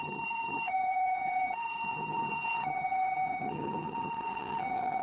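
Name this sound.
siren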